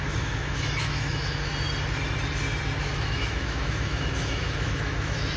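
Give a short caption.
A spoon stirring thick vegetable-fritter batter in a glass bowl, knocking against the glass in a handful of sharp clinks spread out over the stirring.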